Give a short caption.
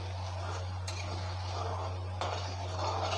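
Metal spatula stirring and scraping spice masala frying in oil in a metal kadai, with a low sizzle and several sharp clinks of the spatula against the pan.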